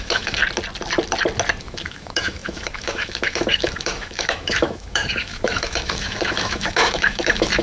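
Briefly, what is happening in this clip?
A metal spoon stirs raw steak tartare mixture in a glass bowl, giving a quick, irregular run of clinks and scrapes against the glass.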